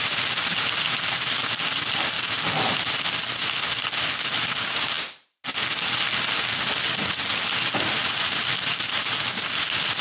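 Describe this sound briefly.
Lamb chops and chicken breasts searing in frying pans: a steady sizzle with fine crackling.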